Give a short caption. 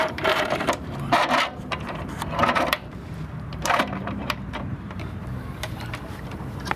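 Knife blade being sharpened in a guided sharpener.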